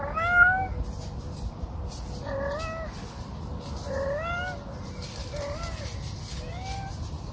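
Mother cat giving about seven short meows, each rising in pitch, a second or so apart, calling her kittens to her; the first, about half a second in, is the loudest.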